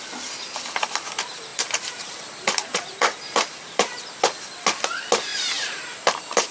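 An irregular run of sharp taps and crackles as hands press potting soil into a cut-down plastic container and handle it, the loudest about three seconds in.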